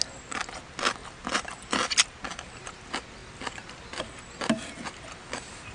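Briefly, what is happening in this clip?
Instant ramen noodles slurped off chopsticks in several short pulls.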